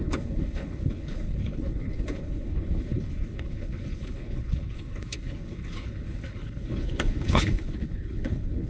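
Short clicks and rustles of nest twigs as an adult common myna works at a nest of nestlings, over a low steady rumble. The clicks are scattered, and the loudest comes about seven seconds in.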